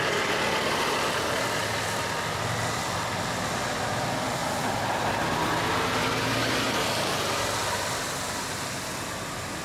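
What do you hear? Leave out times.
Trucks driving past one after another, engines running over a steady traffic noise.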